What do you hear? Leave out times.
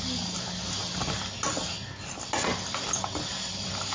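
Steel spoon stirring dried fish, raw onion and tomato in a stainless steel bowl: scraping and rustling.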